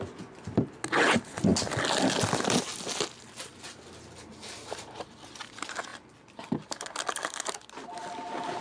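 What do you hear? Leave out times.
Panini Court Kings trading card box being unwrapped and opened: packaging and foil packs crinkling, tearing and scraping in a run of short, uneven bursts.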